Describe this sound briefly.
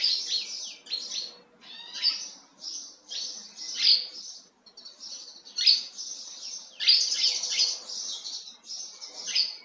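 Small birds chirping busily: quick, high chirps and short falling whistles in rapid runs with brief pauses.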